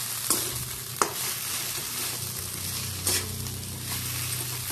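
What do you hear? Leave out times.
A spatula stirring and tossing chopped flat beans and crumbled ground toor dal in an oiled kadai over a steady sizzle.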